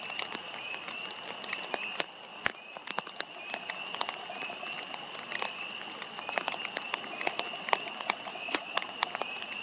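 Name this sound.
animal chorus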